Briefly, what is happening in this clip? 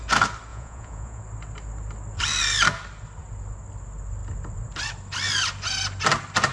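Short, sharp squeals in clusters, several times over, from the wooden pipe reel and its coil of black poly water line being turned and handled.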